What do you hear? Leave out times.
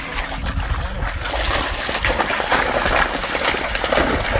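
Splashing and sloshing through shallow marsh water, with dry reeds and twigs rustling and crackling, as a German shorthaired pointer wades through.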